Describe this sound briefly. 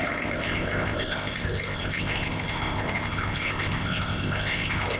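Coolant pouring in a steady stream from a plastic jug into a car radiator's filler neck, liquid splashing into liquid.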